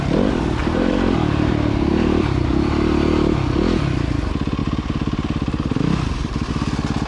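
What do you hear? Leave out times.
Dirt bike engine running under constantly changing throttle while being ridden, its pitch rising and falling again and again.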